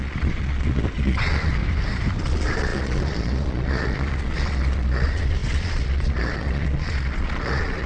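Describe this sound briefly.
Mountain bike riding fast downhill on loose gravel and dirt: wind buffeting the microphone over tyres rolling on the stones and the bike rattling on the rough track.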